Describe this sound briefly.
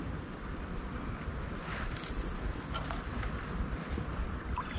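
Steady chorus of insects, a continuous high-pitched buzzing trill.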